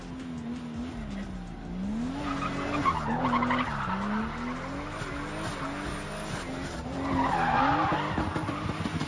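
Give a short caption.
Drift car's engine revving, its pitch rising and falling over and over, while the tyres squeal and skid.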